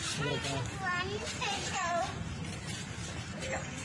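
A small child's high voice calling out in short gliding cries, over adult chatter.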